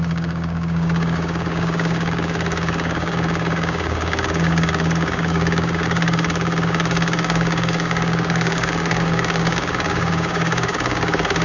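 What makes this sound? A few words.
drone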